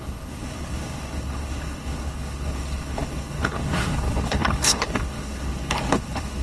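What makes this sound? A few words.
car door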